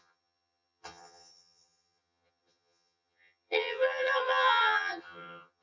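A child's voice drawing out a long, wavering, high-pitched vocal sound about three and a half seconds in, dropping to a short lower sound at its end. Before it, a brief light rattle or clatter.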